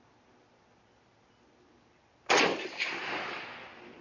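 A single rifle shot from an SKS firing a 7.62x39 steel-cased plastic-core training round, sharp and loud, about two and a half seconds in. A fainter crack follows about half a second later as the report echoes away.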